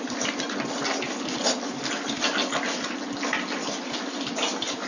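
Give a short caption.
Bull terrier puppies eating together from one dish: a steady, irregular run of wet smacking and lapping sounds as the litter feeds.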